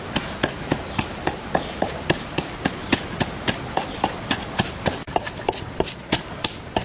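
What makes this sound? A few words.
mortar and pestle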